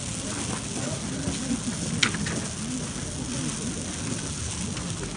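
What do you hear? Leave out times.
A crowd of spectators murmuring, many indistinct voices overlapping, over a steady hiss.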